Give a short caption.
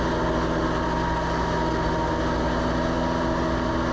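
Wood-Mizer LT40 portable bandsaw mill running steadily under power, its band blade cutting a board off a log.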